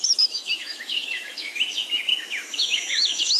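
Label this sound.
bird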